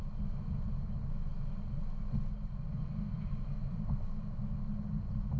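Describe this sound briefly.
Car being driven at speed on a race track, heard from inside the cabin: a steady heavy low rumble of engine and road noise.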